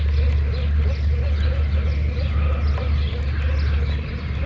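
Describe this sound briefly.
Outdoor pond ambience with birds chirping over a low steady rumble, and a light repeated clicking from a fishing reel being cranked during a lure retrieve.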